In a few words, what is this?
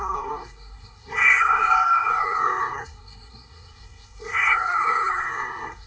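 cat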